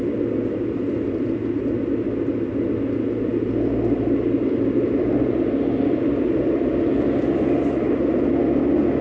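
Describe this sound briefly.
Inside a moving car: a steady engine and road rumble with a low hum, slowly growing a little louder.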